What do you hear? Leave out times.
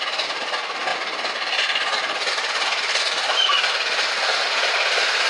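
LNER A3 Pacific steam locomotive Flying Scotsman approaching at speed, growing steadily louder from a distant hiss to a loud rush over about half a minute.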